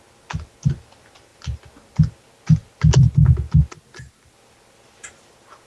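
Computer keyboard being typed on: separate keystrokes at an uneven pace, with a quick run of several about two and a half seconds in and a couple of stray taps after.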